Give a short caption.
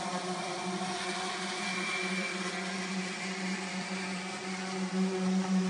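Motor of a power tool used for stripping exterior house paint, running steadily with a constant pitch.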